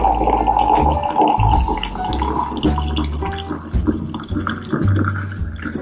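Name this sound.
pouring water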